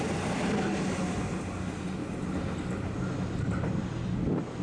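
Suburban electric multiple-unit train pulling away along the platform, its wheels and motors running with a steady low hum that dies away toward the end as the last car clears.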